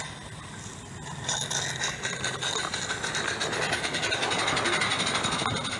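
Accucraft Ruby live-steam locomotive running along garden-railway track, a rapid, even beat of exhaust and wheel clatter that grows louder about one and a half seconds in.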